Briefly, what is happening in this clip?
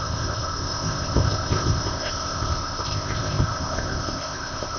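Kitchen mixer tap running steadily, the water splashing over an eggplant being rubbed clean by hand in a stainless steel sink.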